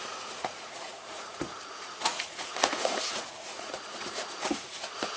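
A dog chewing on a sneaker: irregular soft clicks and scuffs of teeth working at the shoe.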